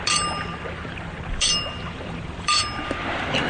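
Small gold-coloured metal lidded vessel (an ornament later meant for burning incense) being clinked: its metal lid taps against the body three times, each tap ringing briefly with a bright metallic tone.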